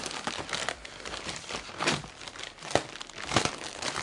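Plastic poly mailer bag crinkling and tearing as it is ripped open by hand, an irregular crackle with a few louder rips in the second half.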